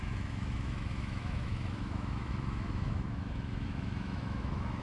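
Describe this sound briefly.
Small engine running steadily at an even speed.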